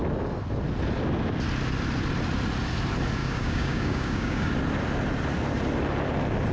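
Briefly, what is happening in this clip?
Motorcycle under way on a paved road: its engine runs steadily beneath wind rushing over the microphone.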